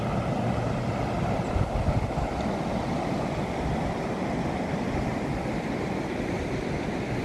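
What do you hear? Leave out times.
Steady rushing of a flood-swollen creek, muddy water pouring over rapids and a washed-out crossing.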